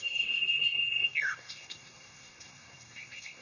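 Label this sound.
iora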